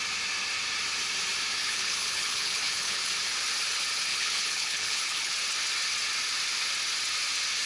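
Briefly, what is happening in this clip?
Kubota ANR460 combine harvester running steadily at close range while harvesting lodged rice: a steady diesel engine hum under the loud, even rush of its cutting and threshing machinery.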